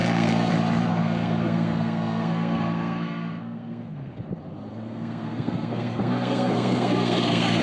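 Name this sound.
UTV engine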